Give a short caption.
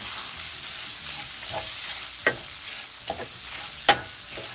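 Onion and tomato masala sizzling in oil in a stainless steel pan while a spatula stirs it, scraping and tapping against the pan at irregular moments.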